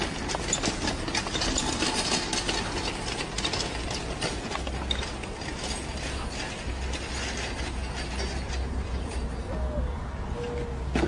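Plastic-tub garden wagon rattling and clicking as it rolls over dirt with a goat riding in it, with a few short squeaks and a cluster of knocks near the end.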